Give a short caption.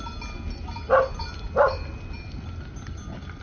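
A herd of goats running past on dry, stony ground: a steady patter and clatter of many hooves, with jingling bells.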